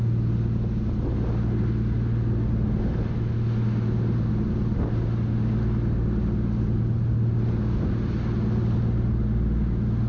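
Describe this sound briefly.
Sightseeing cruise ship's engines running steadily at cruising speed, a deep even drone, over the rush of the churning wake behind the stern.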